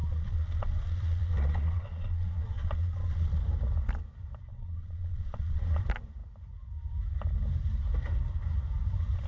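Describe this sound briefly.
Heavy wind buffeting on the boat-mounted camera's microphone while a Flying Phantom foiling catamaran sails fast, easing briefly a few times. Scattered sharp knocks come through, more than a dozen across the stretch.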